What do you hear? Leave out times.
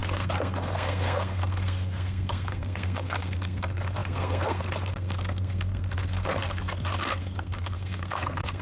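Dry, dusty, gritty chunks crushed and crumbled by hand, with irregular crunching and crackling and loose grit pouring into a plastic tub.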